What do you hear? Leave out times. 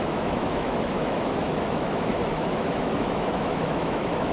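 Steady rushing of a swollen, fast-flowing river running high after heavy rain.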